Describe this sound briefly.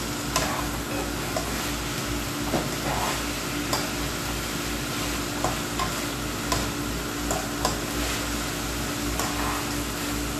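Chicken and Baguio beans sizzling in a frying pan as they are stir-fried.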